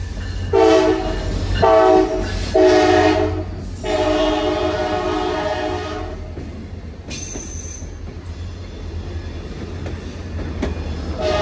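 Diesel locomotive air horn, sounded up close as the locomotive passes: three short blasts and then one held for about two seconds. After it, passenger cars roll by with steady wheel noise and scattered clicks of wheels over rail joints. The horn sounds again near the end.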